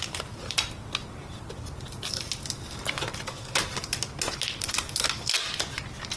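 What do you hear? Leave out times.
Protective tape and packing strips being peeled off a new Kyocera printer drum unit, with its plastic housing being handled: irregular short clicks and crackles.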